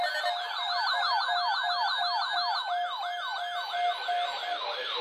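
Several weather alert radios sounding their alarms together for a flash flood watch: a pulsed beeping tone, about three beeps a second, over a rapid falling siren-like whoop of about five sweeps a second. The beeping stops near the end while the whooping goes on.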